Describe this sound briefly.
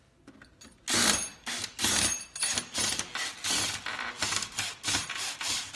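Cordless drill-driver turning bolts on a scooter wheel hub, running in bursts.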